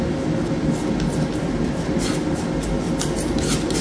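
Metal palette knife scraping and smoothing sculpture paste in a run of short strokes starting about a second in, over a faint steady hum.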